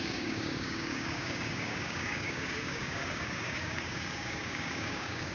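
Floating fountain aerators spraying water onto a lake, a steady splashing hiss.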